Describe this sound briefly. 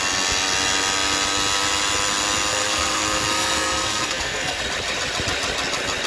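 Small engine of a motorized bicycle running at riding speed.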